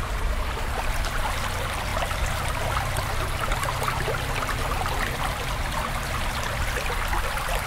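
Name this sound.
stream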